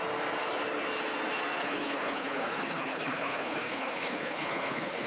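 Boeing 767 twin-engine jet airliner climbing out at takeoff power close by: loud, steady jet engine noise with a high whine that falls slightly in pitch as it passes. The sound cuts off suddenly about five seconds in, leaving only faint background noise.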